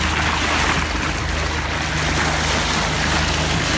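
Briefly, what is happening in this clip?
Sea water rushing and splashing along the hull of a sailboat under way, over the steady low hum of its auxiliary engine.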